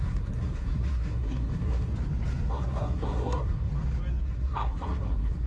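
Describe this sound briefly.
A car driving along an unpaved road, heard from inside the cabin: a steady low rumble of engine and road noise.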